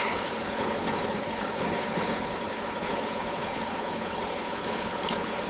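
Steady drone of an idling diesel semi-truck engine, even in level, with a constant hum of fixed tones.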